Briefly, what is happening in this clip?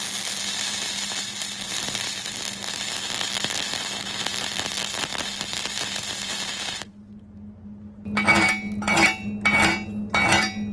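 Flux-core (gasless) wire-feed welding arc from a Hobart Handler 140, running steadily as a vertical-down bead is laid.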